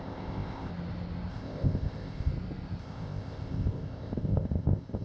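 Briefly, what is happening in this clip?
Jeep Wrangler Rubicon's engine working hard in low range as it crawls up a steep, muddy, rutted firebreak, its revs rising and falling repeatedly as the driver feeds throttle over the ruts. A couple of sharp knocks come from the chassis and suspension striking the ground along the way.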